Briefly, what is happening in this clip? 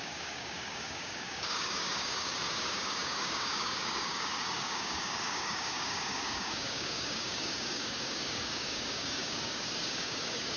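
Waterfall and river rapids rushing, a steady noise of falling and running water.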